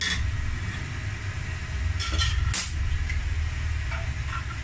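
A few sharp metallic clicks as a stick-welding electrode holder and rod are handled and set down on sheet metal, the loudest about three seconds in, over a steady low hum.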